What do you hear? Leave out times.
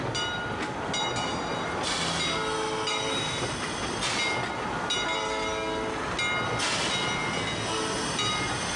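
A locomotive sounding three short chord-like horn blasts over steady train running noise.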